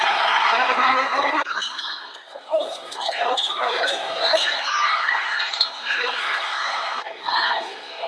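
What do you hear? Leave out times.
Live high-school basketball game sound in a gym.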